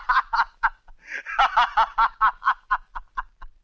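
A person laughing heartily in quick, evenly spaced ha-ha pulses, about five a second, with a short break about a second in before the laughter picks up again.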